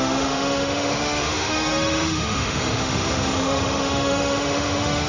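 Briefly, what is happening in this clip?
Modenas NS200's single-cylinder engine accelerating hard through the gears.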